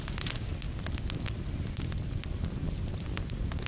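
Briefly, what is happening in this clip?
Campfire crackling.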